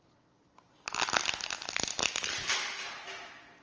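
A white disposable cup crushed and crumpled in a hand: a loud burst of sharp crackling starts about a second in and dies away over about two seconds.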